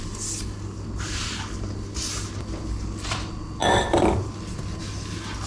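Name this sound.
cutting board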